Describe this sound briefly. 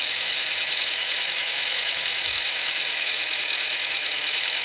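Small electric motor spinning a 3D-printed plastic gearbox and rear driveshafts: a steady high whir with gear chatter.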